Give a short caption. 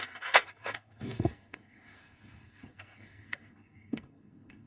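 Metal hand tools and timing-locking tools clinking and tapping against the engine's timing gear while they are set in place: a scattered series of sharp clicks and knocks.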